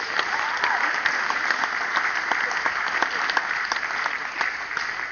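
Audience of students applauding: dense, steady clapping that eases slightly near the end.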